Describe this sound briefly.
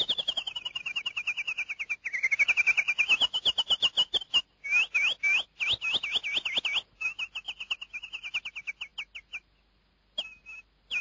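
Bird calls.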